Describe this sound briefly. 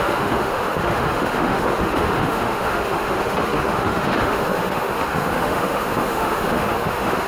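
Wind rushing over the microphone of a camera riding along in a road bike race: a steady rushing noise with a few sharp clicks.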